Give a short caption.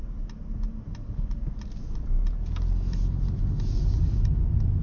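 Inside the cabin of a Mercedes-Benz E 220 d estate driving slowly: a steady low rumble of its four-cylinder diesel engine and tyres, with a few light clicks.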